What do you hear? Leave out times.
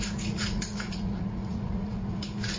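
Hand pepper grinder being twisted, cracking black peppercorns.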